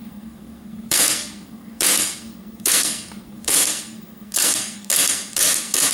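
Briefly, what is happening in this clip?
Tokyo Marui Glock 17 gas blowback airsoft pistol with a Guarder aluminum slide firing, each shot a sharp crack as the gas cycles the slide.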